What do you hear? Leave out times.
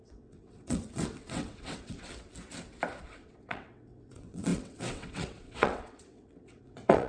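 Chef's knife slicing a head of green cabbage on a plastic cutting board: about a dozen crisp, irregular cuts, each ending with the blade knocking the board.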